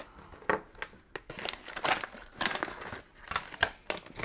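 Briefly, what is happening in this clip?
Crinkling and rustling of a diamond painting tool kit pouch as it is unrolled and handled, in irregular crackles.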